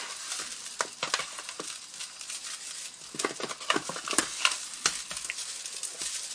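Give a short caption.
Hands kneading a dry spice rub into raw chicken drumsticks in a plastic tub: irregular soft squelching rustles and small clicks, with the crinkle of a paper spice pouch.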